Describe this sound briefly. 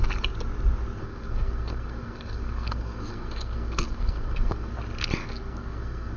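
Chewing gum close to the microphone: quiet, irregular mouth clicks and smacks.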